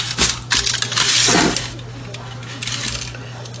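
Aluminium foil crinkling and rustling with light clinks as a charred, roasted eggplant is handled and peeled on a foil-lined tray, busiest in the first two seconds and quieter after. A steady low hum runs underneath.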